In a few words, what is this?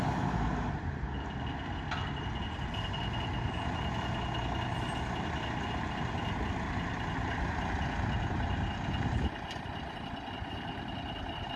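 fire engine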